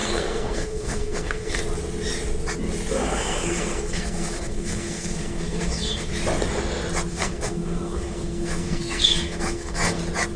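Graphite pencil sketching on white drawing paper: irregular scratchy strokes and short rubbing passes, over a steady low hum.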